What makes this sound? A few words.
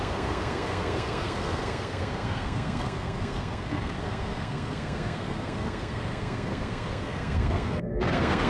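ambient noise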